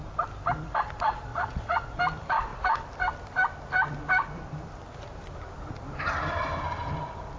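Turkey calls: a run of about fourteen short, sharp notes over some four seconds, then one longer call about a second long, starting just past five and a half seconds in.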